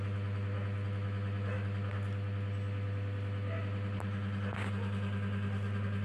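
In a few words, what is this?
hum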